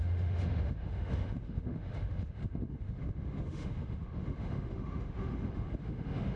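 Commuter train of passenger coaches passing at speed: a steady low rumble of steel wheels on rail, with repeated clicks as the wheels cross rail joints.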